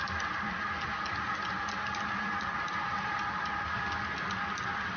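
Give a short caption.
Model railroad freight cars rolling along the track: a faint steady rolling whir with light, irregular clicks of the wheels on the rails.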